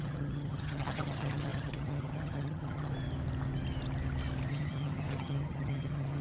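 Footsteps wading through shallow seawater in rubber waders, with scattered splashes, over a steady low mechanical hum that is the loudest sound throughout.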